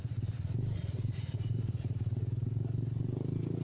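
Small motorcycle engine of a passenger tricycle running steadily under way, heard from inside the passenger cab.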